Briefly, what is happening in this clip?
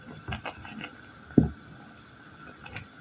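Wooden spoon stirring and pressing soft boiled fruit pieces in a pot of boiling water, giving a series of irregular dull knocks over soft bubbling.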